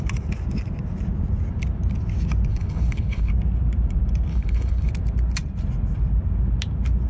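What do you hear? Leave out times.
Plastic triceratops toy clicking as it is handled, over a low steady rumble.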